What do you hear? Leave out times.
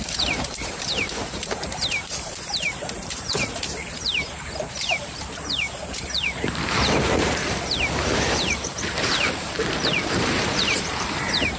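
Tent fabric and poles being handled while a tent is pitched.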